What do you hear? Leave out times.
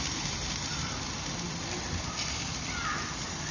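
Tomahawk steak sizzling as it cooks: a steady hiss with scattered faint crackles.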